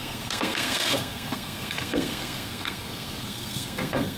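Irregular crackles and soft knocks from a snack packet being handled at a table.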